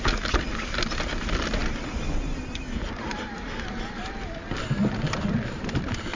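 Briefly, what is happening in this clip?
Mountain bike riding fast down a dusty dirt trail: tyres rolling and crunching over dirt and gravel with frequent sharp rattles and knocks from the chain and frame over bumps, and wind rumbling on the chin-mounted camera.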